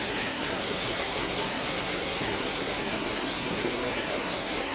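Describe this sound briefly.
Steady, even rush of running water with no breaks.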